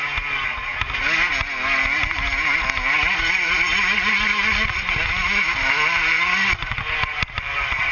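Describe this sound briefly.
Motocross bike engine revving up and down, its pitch repeatedly rising and falling with throttle and gear changes as it rides over a dirt track. A heavy rumble of wind buffets the on-bike camera's microphone.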